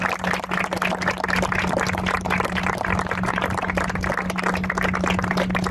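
A crowd applauding: many hands clapping together in a dense, continuous patter. A steady low hum runs underneath.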